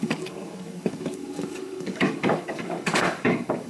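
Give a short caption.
Clicks and knocks from an interior door being handled and opened.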